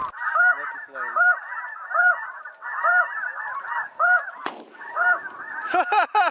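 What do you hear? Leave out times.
Snow goose calls.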